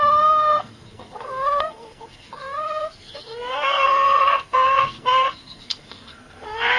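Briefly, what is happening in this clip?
Chickens calling loudly over and over: a run of drawn-out squawks.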